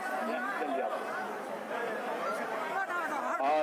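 Dense crowd of many people talking at once, a steady babble of voices, with one man's voice rising louder near the end.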